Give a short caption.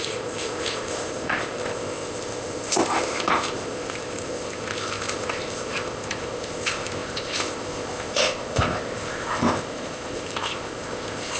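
A kitchen knife cutting a raw pheasant apart at the joints on a plastic cutting board: scattered clicks and knocks of the blade against the board and the bird.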